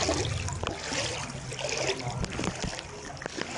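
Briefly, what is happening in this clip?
Shallow floodwater sloshing and swishing as someone wades through it.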